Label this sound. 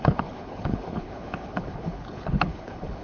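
footsteps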